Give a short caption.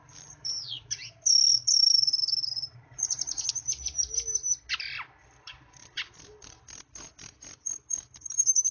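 Asian glossy starling (cucak keling) singing: a fast, varied string of high chirps, whistles and sliding notes broken up by rapid rattling trills.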